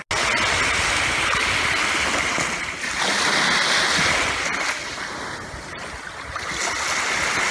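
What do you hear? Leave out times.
Small sea waves washing onto a sandy beach, the surf swelling and easing in turn.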